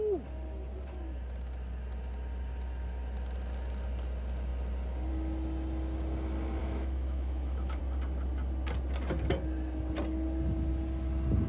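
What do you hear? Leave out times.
Komatsu hydraulic excavator's diesel engine running steadily under load as it lifts a log with its grapple to free a pinched chainsaw, with a low hum, a steady hydraulic whine and a few knocks of the grapple against the log.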